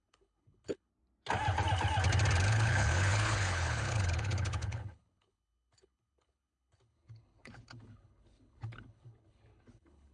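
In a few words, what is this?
jet ski engine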